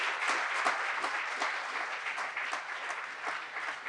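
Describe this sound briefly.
Audience applauding.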